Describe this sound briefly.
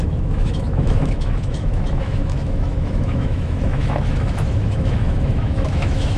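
A vehicle engine running steadily as a low, even hum, with scattered light clicks and rattles over it.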